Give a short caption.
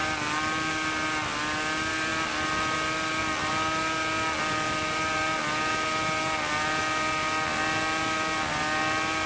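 Two-stroke chainsaw with a long bar running at high, steady revs while ripping lengthwise along a merbau log, its engine pitch dipping slightly now and then.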